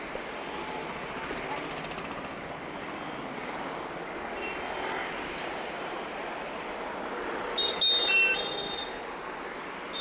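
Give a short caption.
Street traffic noise, a steady wash of engines and road noise.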